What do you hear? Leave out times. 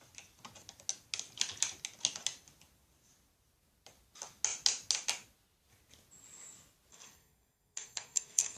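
A spoon clinking rapidly against a container while stirring dish soap and water, in several bursts of quick ticks with short pauses between them.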